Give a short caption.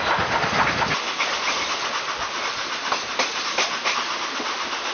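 Passenger coaches of a South African Railways GMAM Garratt-hauled train in motion, heard from an open coach window: wheels rumbling and clicking over the rail joints.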